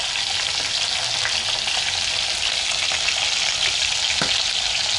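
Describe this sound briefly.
Hot cooking oil sizzling steadily in a wok as pieces of fish fry in it; the sizzle goes on in the oil after the fish has been lifted out, with a few faint pops.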